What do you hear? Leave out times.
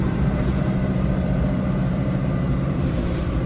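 Interior of a rear-engined low-entry city bus on the move: the engine and driveline run steadily under road noise, with a faint whine that rises and falls with speed.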